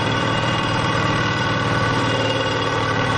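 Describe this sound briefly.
Vibratory hammer on an RTG RG19T piling rig driving a steel sheet pile, running as a steady drone together with the rig's engine; the pile goes in easily.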